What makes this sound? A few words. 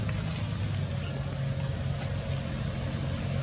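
engine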